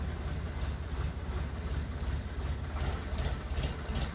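Tractor engine running with a low steady rumble as it reverses a loaded farm trailer.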